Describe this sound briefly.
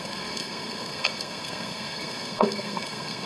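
Underwater recording: scattered sharp clicks and knocks, the kind a camera housing picks up as it is handled, over a faint steady high whine.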